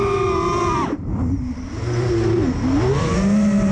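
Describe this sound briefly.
Brushless motors and propellers of a 5-inch FPV racing quadcopter, heard from its onboard camera: a high whine that keeps rising and falling with the throttle, dropping out briefly several times as the throttle is chopped.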